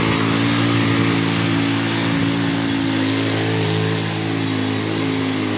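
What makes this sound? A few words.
lawn mower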